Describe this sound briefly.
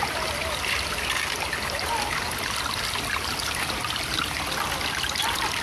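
Shallow creek water trickling and running over rocks, a steady rush.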